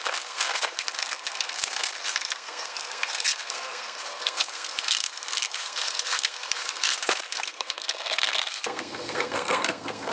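Dense crackling and many small clicks of hands working plastic windscreen fixing parts into place. About eight and a half seconds in, the noise turns fuller and lower.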